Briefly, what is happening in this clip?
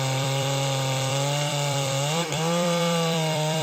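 Husqvarna 395XP two-stroke chainsaw running at high revs while cutting through trembesi wood.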